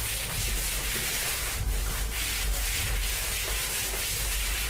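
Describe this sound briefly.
Cloth wiping chalk off a blackboard in quick repeated strokes, a faint steady scrubbing rub.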